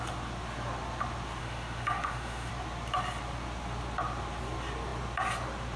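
Chef's knife chopping soft grilled mango on a wooden cutting board: irregular sharp knocks of the blade on the wood, roughly one a second, closer together and louder near the end.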